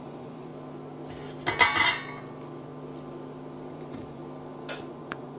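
Aluminium pot lid lifted off and set down with a metallic clatter and ringing about two seconds in, followed by a couple of light clicks near the end. A steady low hum from the induction hob runs underneath.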